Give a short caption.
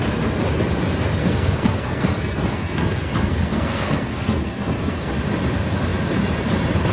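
A mixed freight train's cars rolling steadily past: a continuous rumble of steel wheels on rail, with clicks as the wheels cross rail joints.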